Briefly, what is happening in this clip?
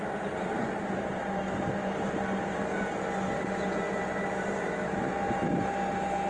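Hyundai 220LC crawler excavator's diesel engine running steadily while it digs and swings.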